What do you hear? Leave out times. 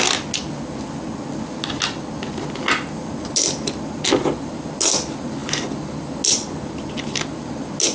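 Small plastic toy pieces clicking and tapping against a plastic cutting board and pot as they are picked up and dropped in, one sharp click at a time.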